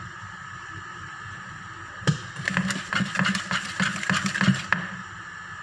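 Wire whisk beating cake batter in a bowl: a fast, uneven clatter of the wires tapping the bowl. It starts about two seconds in and stops about four and a half seconds in, over a steady background hiss.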